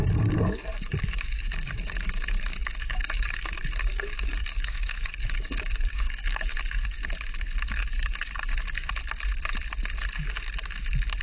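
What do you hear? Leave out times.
Water at night in a sea cove.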